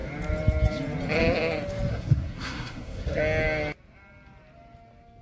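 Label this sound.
sheep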